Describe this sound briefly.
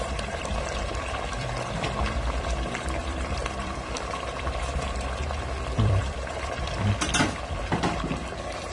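Pot of chicken tikka sizzling in oil.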